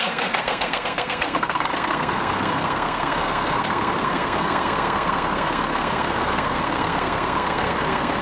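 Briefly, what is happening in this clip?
Cummins ISM straight-six diesel of a 2010 Autocar Xpeditor truck being started.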